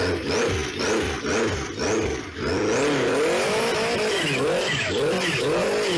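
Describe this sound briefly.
Toyota 3S turbocharged four-cylinder engine of a jet boat revving hard.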